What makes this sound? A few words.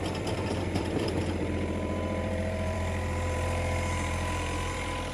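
tractor engine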